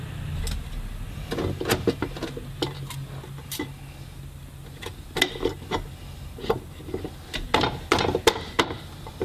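Scattered knocks and clinks of metal as a side bearing end cap is handled and seated by hand on a Subaru R180 differential housing, with a quick run of sharper taps near the end. A low, steady hum runs underneath.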